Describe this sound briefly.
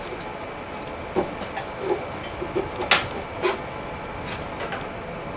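Scattered metallic clinks and clanks of a pry bar and the cast-iron crankcase halves of a Kohler KT17 twin as the case is split apart.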